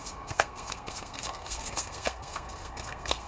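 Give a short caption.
A deck of tarot cards being shuffled by hand, heard as a long run of faint, irregular card clicks and flicks.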